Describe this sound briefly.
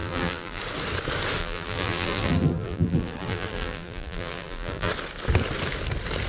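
Plastic trash bags rustling and crinkling as they are grabbed and pulled about, with irregular crackles and knocks throughout.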